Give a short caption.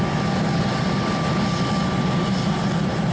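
Homemade foundry furnace running under forced air from an electric blower: a steady low drone with a constant thin whine above it.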